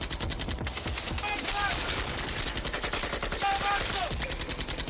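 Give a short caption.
Sustained automatic gunfire from several firearms, rapid shots running together almost without a break, with a couple of brief lulls past the two-thirds mark.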